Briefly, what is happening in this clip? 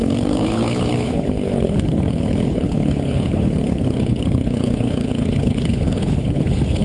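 KTM LC4 620's single-cylinder four-stroke engine under way, its pitch rising and falling with the throttle.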